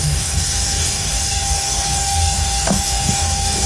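Steady background hiss with a faint constant hum, and one soft click about three seconds in.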